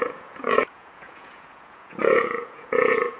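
Fallow deer buck groaning in the rut: four deep, belch-like groans in two pairs, the second of the first pair short.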